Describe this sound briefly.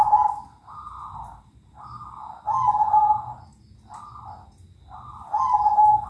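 Caged zebra doves (perkutut) cooing and answering each other.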